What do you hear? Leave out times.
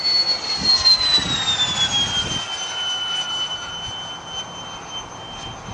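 Tamjets TJ80SE electric ducted fan with a Neu 1509 motor, powering a HABU 32 model jet in flight, giving a high whine whose pitch slides up and down with the throttle.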